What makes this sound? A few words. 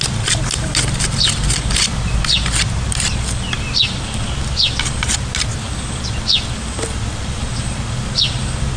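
knife, bird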